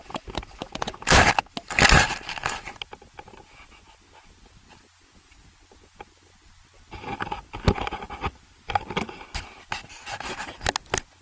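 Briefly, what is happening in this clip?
Wind rushing over an action camera's microphone during a tandem paraglider landing.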